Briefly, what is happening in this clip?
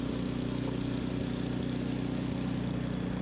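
Craftsman two-stage snowblower's engine running steadily under load while its auger and impeller chew through deep snow and throw it out the chute.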